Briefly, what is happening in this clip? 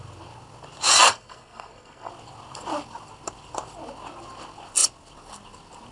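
Gloved hands handling a plastic security camera and its wall mount.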